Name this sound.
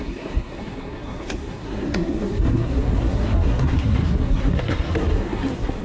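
mountain bike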